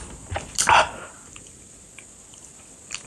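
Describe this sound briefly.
Close-miked mouth sounds of eating and drinking.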